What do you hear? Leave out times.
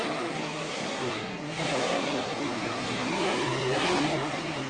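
Monster truck engines revving hard in repeated surges.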